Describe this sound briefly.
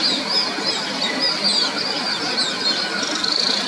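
Many small birds chirping, with short, high calls overlapping.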